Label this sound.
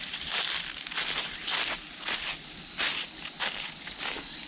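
footsteps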